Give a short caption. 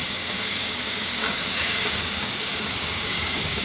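Breda-built 1927 steam locomotive 202.002 standing in steam, hissing steadily.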